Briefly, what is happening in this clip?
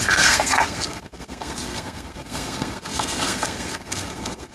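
Paper index cards being handled and swapped.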